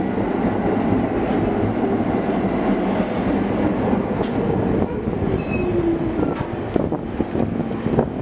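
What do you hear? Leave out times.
R46 subway train entering a station and slowing alongside the platform: a steady rumble of steel wheels on rail with repeated clicks over rail joints, and a motor whine that falls in pitch as it slows.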